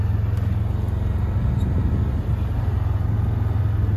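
Can-Am Outlander 650 ATV's V-twin engine running at a steady speed under way, a loud, even drone.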